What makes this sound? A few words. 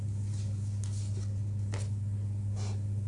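hum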